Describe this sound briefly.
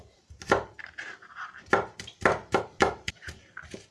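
Kitchen knife chopping garlic cloves on a plastic cutting board.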